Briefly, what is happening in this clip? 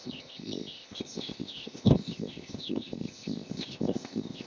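Small wild birds chirping in a busy chorus of quick falling notes, over irregular low thumps and rustles close to the microphone.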